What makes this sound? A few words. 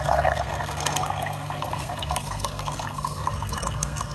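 water dispenser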